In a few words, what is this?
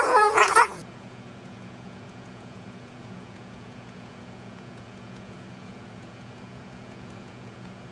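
dog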